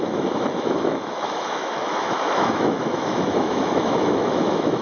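Rough sea surf breaking and washing against rocks, a steady dense rushing, with wind buffeting the microphone.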